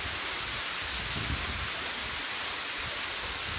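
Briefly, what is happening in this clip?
Waterfall rushing steadily as it pours down a rock face into a plunge pool.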